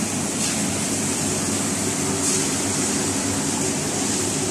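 Many omelettes sizzling in oil on a large flat-top griddle, a steady high hiss that swells briefly twice, over a steady low hum of kitchen machinery.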